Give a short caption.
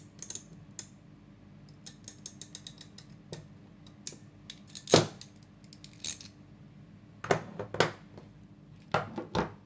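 Hand crimping pliers closing on a ring terminal on a wire: a rapid run of clicks.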